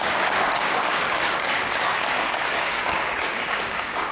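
Audience applauding, many hands clapping, the clapping thinning and dying away near the end.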